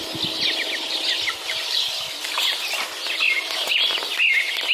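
Young chickens peeping: many short, falling chirps, coming thicker toward the end.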